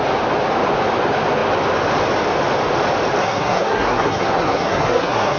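Class 44 'Peak' diesel locomotive's Sulzer twelve-cylinder engine running steadily while the locomotive stands with its train. A faint higher whine joins about two seconds in.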